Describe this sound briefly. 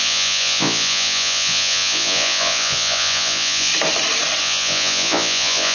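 Prawns sautéing in a pot with onion and tomato, sizzling steadily, while a ladle stirs them and knocks against the pot a few times.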